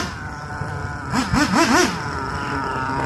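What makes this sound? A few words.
nitro RC engine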